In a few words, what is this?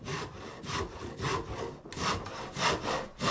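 hand saw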